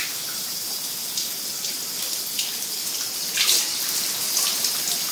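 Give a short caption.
Shower spray running into a bathtub: a steady hiss of falling water, with a few sharper splashes standing out now and then.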